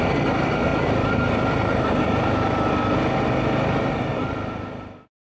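Dual-sport motorcycle engine running steadily under way on a gravel track, with road and wind noise; it fades out quickly about four and a half seconds in.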